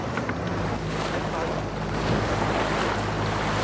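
Wind and water noise aboard a sailboat under way, with wind buffeting the microphone and a low steady hum underneath.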